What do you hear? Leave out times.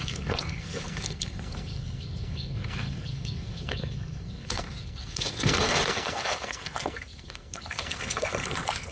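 Live fish thrashing in shallow water in a tarp-lined holding tank, their tails slapping and splashing in several short separate bursts between quieter stretches of lapping water.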